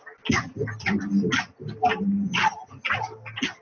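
People's voices close to the microphone, talking indistinctly in short bursts.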